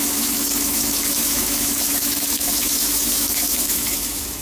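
Breaded fish fillets frying in hot oil in a pan: a steady crackling sizzle with a steady low hum underneath that stops near the end.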